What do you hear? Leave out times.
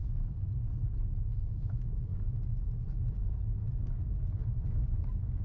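Car driving along a road, heard from inside the cabin: a steady low rumble of engine and tyres, with faint light ticks now and then.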